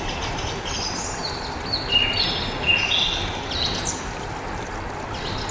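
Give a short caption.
Steady rush of falling water, with songbirds chirping and trilling in short, high phrases over it throughout.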